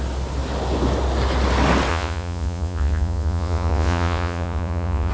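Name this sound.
surf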